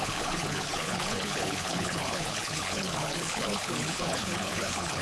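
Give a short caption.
Steady, unbroken sound of running water, like a stream or pouring water, used as a masking track.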